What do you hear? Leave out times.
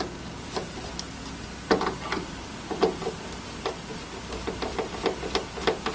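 Phillips screwdriver unscrewing the small screws of an airsoft rifle's hop-up unit: a string of quiet, quick clicks and ticks in irregular clusters as the screwdriver works the screw heads.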